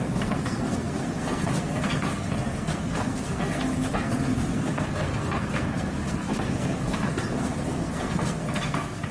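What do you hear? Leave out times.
A train running past, its wheels clicking steadily over the rail joints.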